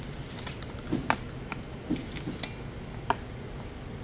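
Hard plastic and metal parts of a Glock pistol and a Recover carbine conversion kit clicking and tapping together in the hands as they are fitted: about half a dozen separate sharp clicks.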